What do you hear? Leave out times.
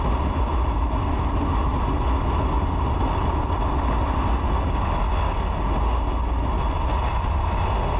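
Motorcycle on the move: a steady, loud rumble of engine, road and wind noise that never lets up.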